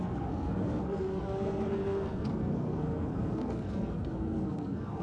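Engine and road noise inside a Dodge Charger patrol car running at speed in pursuit. Near the end its siren comes in, rising and falling quickly in a yelp.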